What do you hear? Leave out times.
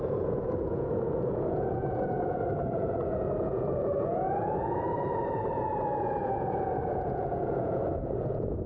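An emergency-vehicle siren wailing over steady wind and road noise from the moving bicycle.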